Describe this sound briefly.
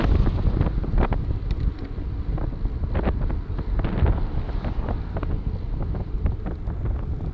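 Wind buffeting the microphone of a camera mounted on a moving bicycle, with scattered clicks and rattles over the road surface.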